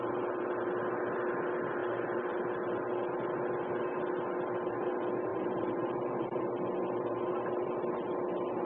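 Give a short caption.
Steady hum with a few held tones over an even hiss, the hiss swelling and easing slowly a couple of times.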